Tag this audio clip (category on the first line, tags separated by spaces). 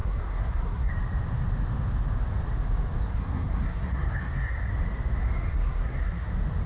Soundscapes > Nature
alice-holt-forest field-recording natural-soundscape nature phenological-recording soundscape